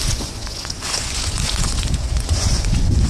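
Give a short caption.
Footsteps and rustling through dry fallen leaves and twigs on a forest floor, with scattered small cracks and crackles. A steady low rumble runs underneath.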